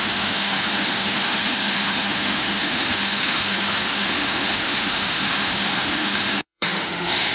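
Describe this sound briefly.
Feed pellet line machinery running.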